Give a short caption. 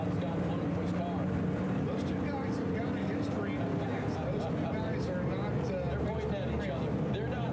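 Several dirt late model race cars' V8 engines running as the cars go around the dirt track, a loud, steady engine noise whose pitch wavers up and down, with indistinct voices mixed in.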